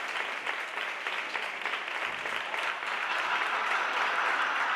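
An audience applauding steadily, a dense patter of many hands clapping, which grows a little louder about three seconds in.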